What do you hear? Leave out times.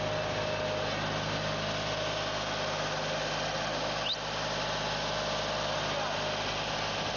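Ingersoll Rand DD-32 tandem-drum roller's engine running steadily as the roller drives slowly.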